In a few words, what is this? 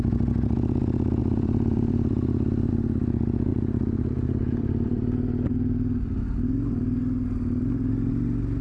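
motorcycle engine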